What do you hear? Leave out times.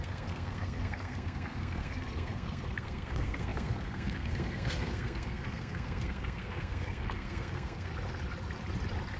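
Water trickling steadily over stones into a small garden pond.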